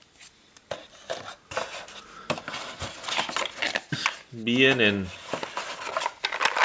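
Small cardboard boxes and cellophane-wrapped game pieces being handled in a board-game box: irregular clicks, knocks and rustling as they are lifted from the box insert.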